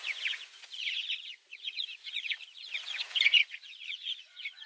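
A flock of young chicks peeping continuously, many short, high, falling peeps overlapping into a steady chorus.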